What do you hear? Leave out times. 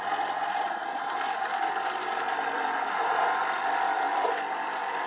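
Excavator-mounted vibratory pile hammer running on a steel sheet pile, a loud steady mechanical drone with rattling steel, over the excavator's engine.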